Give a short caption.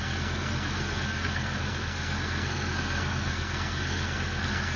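Motor boat's engine running steadily at low speed as the boat makes way, an even deep drone that does not change.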